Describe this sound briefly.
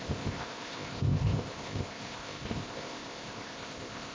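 Waterfall pouring into a rock pool: a steady rush of falling water.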